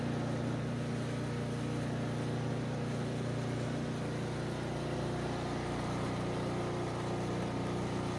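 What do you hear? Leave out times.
Briggs & Stratton engine of a Murray Brute 29-inch snowblower running steadily at a constant speed, with the wheel drive engaged and working again on a newly fitted friction drive disc.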